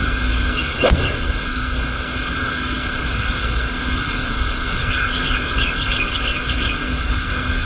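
A golf iron striking the ball off the fairway turf: one sharp, crisp impact about a second in, over a steady high insect buzz.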